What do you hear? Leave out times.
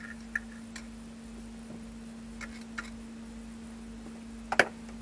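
Scattered light metallic clinks and taps of hand tools at a truck's rear wheel hub.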